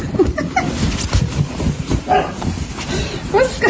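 English bulldog making a string of short grumbling, whiny vocalizations, one rising in pitch near the end, sounding cross.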